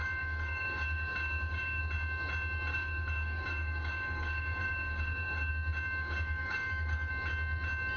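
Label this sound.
crossing bell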